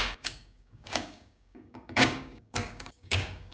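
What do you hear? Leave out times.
5 mm magnetic balls clicking and rattling as they are pressed and snapped into rows by hand.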